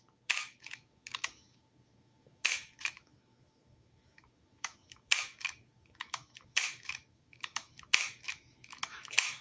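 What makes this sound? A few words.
air pistol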